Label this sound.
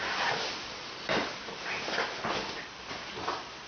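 handling noise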